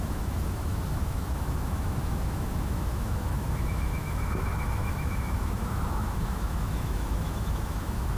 River sounds off the paved bike trail, Ouabache State Park, Bluffton, IN
13 April 2019, 18:30